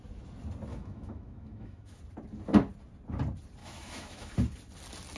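Kitchen handling sounds: a sharp knock about two and a half seconds in, like a cupboard door, then a few softer thumps and plastic rustling as a bag of onions is set down on a wooden table.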